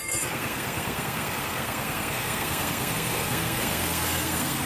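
Suzuki Raider 150's single-cylinder four-stroke engine running steadily, its new manual cam chain tensioner adjusted until the timing chain's tik-tik rattle is gone.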